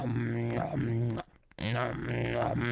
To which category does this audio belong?
Sound effects > Human sounds and actions